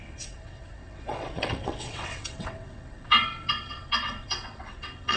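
Handling rustle, then about five sharp metallic clinks with a short ring, from a steel rear receiver hitch and its mounting hardware knocking against the tractor's frame as it is fitted into place.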